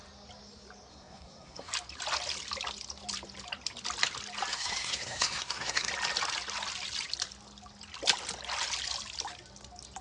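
Wet crackling and trickling of hands plucking a scalded chicken, pulling its soaked feathers and working it in water. The sounds come in a long busy stretch from about one and a half seconds in, then a shorter burst near the end.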